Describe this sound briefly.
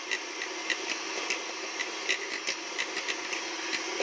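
Electric hand mixer running steadily, its beaters whipping chilled cream toward soft peaks, with a constant motor hum and frequent clicks of the beaters against the bowl.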